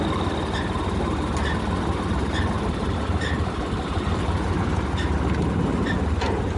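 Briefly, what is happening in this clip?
Tractor-driven threshing machine running steadily, its pulleys, belts and screen turning, over the low hum of the tractor engine.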